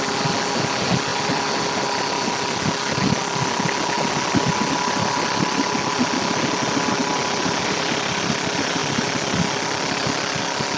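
CNC back-knife wood lathe (JET lathe) spinning a wooden spindle blank at about 2,000 rpm while the back-knife cuts along it: a steady whine from the lathe drive under a continuous hiss of wood being shaved off.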